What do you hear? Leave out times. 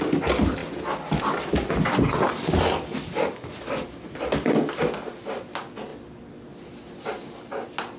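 Golden retriever panting while tugging and shaking a plush sheep toy in a tug of war.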